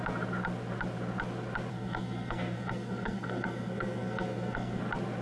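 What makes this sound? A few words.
ticking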